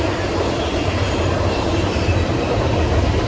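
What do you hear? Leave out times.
Long double-stack intermodal freight train passing at speed: the steady rolling rumble of its steel wheels on the rail, car after car.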